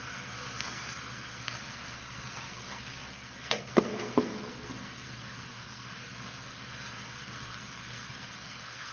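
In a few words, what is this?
water tap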